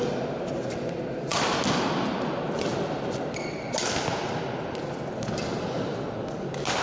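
Badminton rackets hitting a shuttlecock in a rally: three sharp smacks about two and a half seconds apart, each ringing in the large hall, over a steady background murmur.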